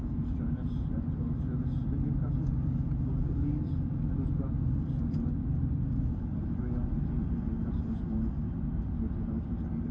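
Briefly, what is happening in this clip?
Volvo B11RT coach's 11-litre six-cylinder diesel engine and road noise, heard from inside the passenger cabin while underway.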